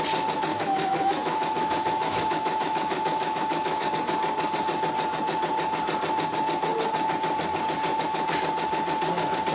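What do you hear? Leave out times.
CNY computerized embroidery machine stitching a design.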